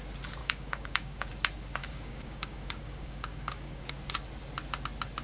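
Buttons of a Black Shark Joy-Con style left-side Bluetooth controller clicking as they are pressed: a string of sharp, faint plastic clicks that come quicker near the end.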